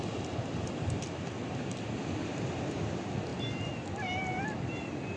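A cat meows once, short and faint, about two-thirds of the way in, over a steady rushing background noise.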